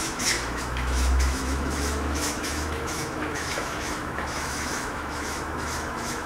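Felt-tip marker writing on flip chart paper: a run of short scratching strokes, a few a second.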